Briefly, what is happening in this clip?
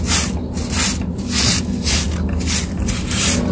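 A cat eating close to the microphone.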